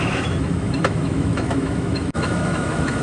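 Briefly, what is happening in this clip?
Large Poreba gap-bed engine lathe running, its spindle drive and gearing giving a steady mechanical hum with faint ticks.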